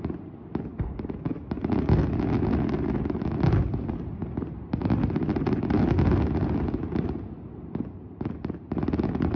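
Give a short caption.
Daytime fireworks.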